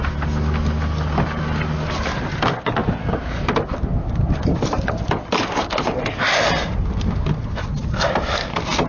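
Scattered clacks, knocks and short scrapes of hard vinyl fence parts being handled and fitted together. A low engine hum is heard under the start and stops about one and a half seconds in.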